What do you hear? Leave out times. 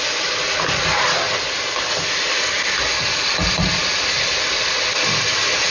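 Meat and tomato stew sizzling in a nonstick pot while a plastic spatula stirs it, knocking against the pot a few times.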